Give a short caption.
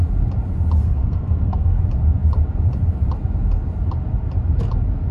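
Low rumble of a Skoda Kodiaq's engine and tyres heard inside the cabin while driving slowly through town.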